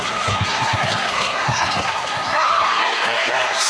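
A basketball being dribbled on a hardwood court, with sneakers squeaking and a steady arena crowd murmur underneath. A brief sharp noise comes near the end.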